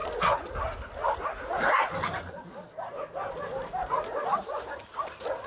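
Several dogs playing rough, giving many short barks and yaps; the loudest bark comes about one and a half seconds in.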